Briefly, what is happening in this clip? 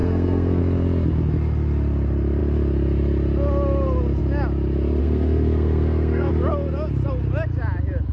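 ATV (four-wheeler) engine running steadily under light throttle while being ridden.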